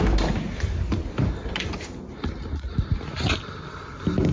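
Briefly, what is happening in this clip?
A door being opened and shut, heard as a run of knocks and clunks over rustling from the phone being handled.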